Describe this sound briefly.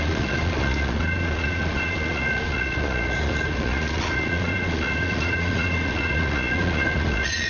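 Freight train of open-top stone hopper cars rolling steadily past a grade crossing, its steel wheels rumbling and clattering on the rails.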